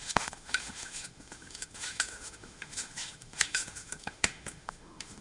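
Steel spoon stirring melted chocolate and milk in a small enamel bowl, clinking and scraping against the bowl in irregular strokes. Some of the strikes leave a faint ring.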